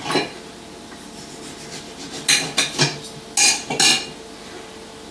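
Plates and a knife clinking as food is handled on them at a kitchen table: a handful of short, light knocks and clinks, the loudest two close together a little past the middle.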